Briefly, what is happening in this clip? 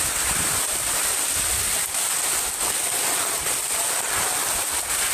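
Heavy typhoon rain and flowing floodwater, a steady rushing noise.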